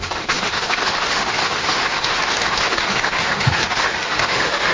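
Crowd applauding: dense, steady clapping that starts about half a second in.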